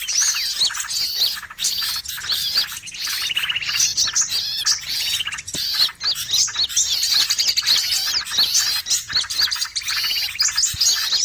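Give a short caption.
A dense, unbroken chorus of many small songbirds chirping and trilling at once, high-pitched and overlapping: a bird-lure recording of noisy small birds, mixed with sooty-headed bulbul (kutilang) calls, played to draw wild birds in.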